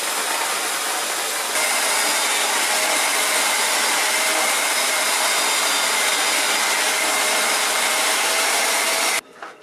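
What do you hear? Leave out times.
Electric chainsaw running steadily and cutting into a poplar log.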